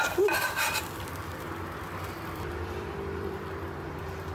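A few quick clinks and scrapes of a spatula and frying pan against a ceramic plate as food is slid onto it, then a steady low hum.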